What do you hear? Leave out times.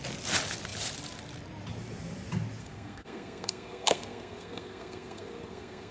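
Handling sounds at a table over a steady room background.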